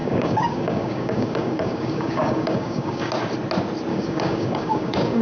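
Chalk writing on a blackboard: faint, irregular taps and scratches as letters are formed.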